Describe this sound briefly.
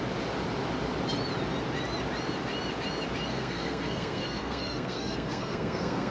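Ocean surf washing onto the beach as a steady, even hiss.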